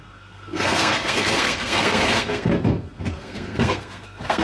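Someone rummaging through stored things: a rustle for about two seconds, then a few separate knocks as items are moved and put back.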